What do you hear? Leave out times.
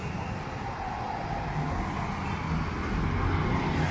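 City street traffic.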